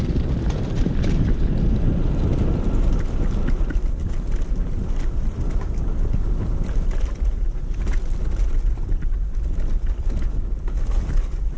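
Wind buffeting the microphone: a loud, steady low rumble, with scattered light clicks and crackles over it.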